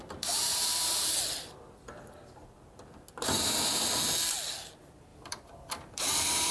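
Cordless electric screwdriver running in three short bursts of about a second each, its motor whine rising as it spins up and dropping as it stops, backing out the Phillips screws that hold a lid dispenser's housing. Faint clicks come between the bursts.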